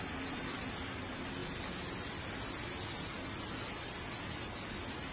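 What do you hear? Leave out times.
A steady, high-pitched chorus of insects, droning without a break.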